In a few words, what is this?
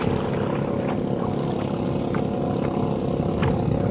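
boat engine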